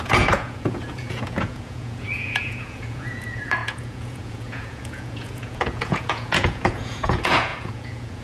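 Kitchenware clinking and knocking as cooked rice is scooped with a plastic rice paddle into a ceramic bowl. There are a few sharp clinks near the start and a quick run of them toward the end. Two brief high tones come in the middle, all over a low steady hum.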